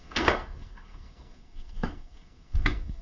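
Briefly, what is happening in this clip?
Scattered knocks, thumps and rustles of someone moving about and handling things close to the microphone, about half a dozen in all.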